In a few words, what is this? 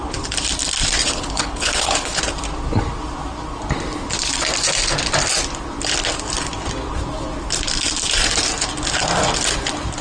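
foil wrapper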